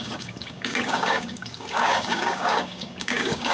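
A flat spatula stirring and scraping a thick, bubbling curry gravy around a kadai: irregular wet squelching swishes with short clicks of the spatula against the pan, loudest about halfway through. The gravy is stirred without a break to keep it from catching on the bottom.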